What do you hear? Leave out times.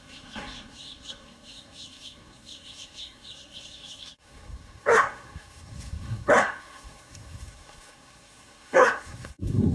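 Puppies playing, with scattered small scuffles and yips.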